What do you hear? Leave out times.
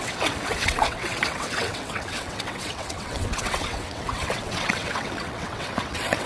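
Dogs wading through a shallow, icy river, the water splashing irregularly around their legs over the steady rush of the flowing current.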